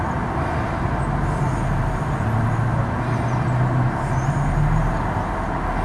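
Steady low rumble of road traffic, with a few faint, brief high bird chirps scattered through it.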